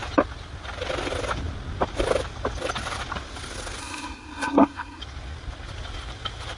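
Paint roller rolling wet paint over a wooden subwoofer box, a soft, sticky crackling with each stroke. Two sharp knocks stand out, one less than half a second in and a louder one near five seconds.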